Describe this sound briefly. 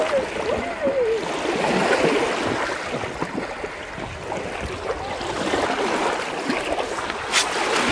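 Small sea waves washing up a shallow pebble shore and draining back.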